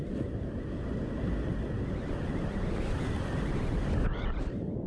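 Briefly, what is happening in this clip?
Whitewater of a river in spate rushing and crashing right at the microphone.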